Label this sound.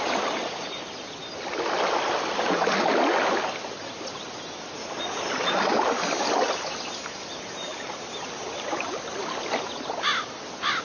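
waves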